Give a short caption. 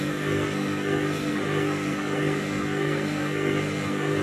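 Candy front-loading washing machine running its drum motor at low speed with a steady hum and a whine that wavers up and down, as it struggles to bring a heavy bedding load up to intermediate spin.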